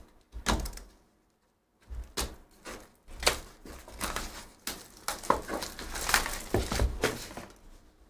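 Hands handling and opening a cardboard trading-card box: scattered taps, scrapes and light thunks as the box is turned and its lid lifted off, dying away near the end.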